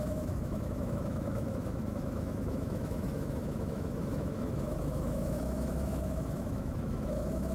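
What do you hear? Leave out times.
Predator 6.5 hp single-cylinder four-stroke engine on a drift trike running under way, its pitch rising and falling repeatedly as the throttle is opened and eased.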